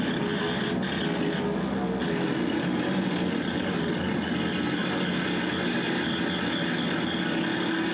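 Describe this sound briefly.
Two electric guitars played through effects pedals and amplifiers as a loud, dense wall of distorted noise.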